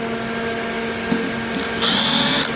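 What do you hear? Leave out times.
Screws being taken out of a spot welder's sheet-metal case: a series of short bursts of tool and handling noise over a steady hum.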